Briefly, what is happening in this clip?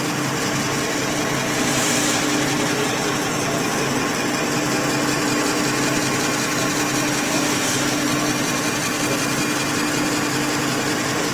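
Crankshaft belt-polishing machine running, abrasive belts pressed against the journals of a rotating crankshaft: a steady machine hum with a constant low tone under a hiss of belt on metal.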